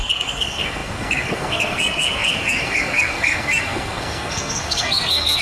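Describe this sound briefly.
Songbirds chirping: quick runs of short, clear whistled notes, several in a row at a time.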